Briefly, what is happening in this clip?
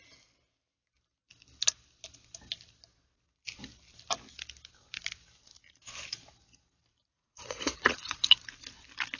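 Close-miked ASMR chewing of raw liver: soft, clicky mouth sounds that come in bursts, with a couple of short pauses between bites.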